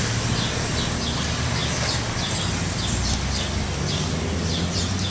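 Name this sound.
bird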